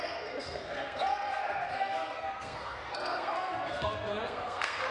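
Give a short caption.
A basketball bouncing repeatedly on a hardwood gym floor during live play, under shouting voices from players and spectators, all echoing in a large gymnasium.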